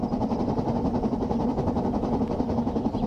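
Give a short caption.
A steady, unbroken mechanical hum holding one low pitch and its octave, with no rises, falls or breaks.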